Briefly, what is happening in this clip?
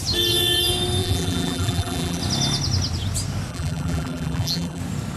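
Outdoor traffic ambience: a steady low rumble.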